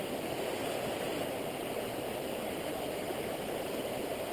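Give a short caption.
Steady rush of a fast mountain stream running over rocks and riffles, an even noise with no breaks.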